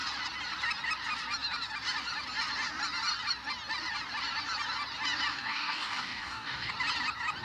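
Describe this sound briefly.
A dense, continuous chorus of many geese calling at once, countless overlapping honks and yelps with no break, from large flocks flying overhead.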